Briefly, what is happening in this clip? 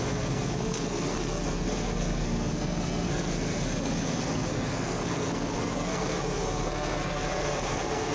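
Tub grinder grinding round hay bales, with a steady loud machine drone and a constant low hum. A few faint sharp ticks are heard.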